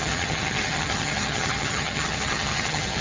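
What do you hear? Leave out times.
Band sawmill running steadily as its blade saws lengthwise through a large log: a continuous, even machine drone mixed with cutting noise.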